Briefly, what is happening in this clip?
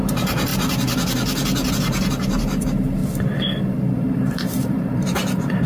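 Paint marker scribbling a colour swatch on card.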